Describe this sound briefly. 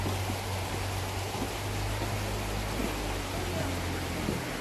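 Town street ambience heard while walking.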